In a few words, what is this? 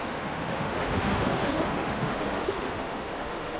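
sea waves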